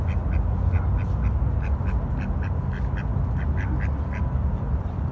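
Mallard ducks quacking in a run of short quacks, some in quick pairs, which stop about a second before the end, over a steady low rumble.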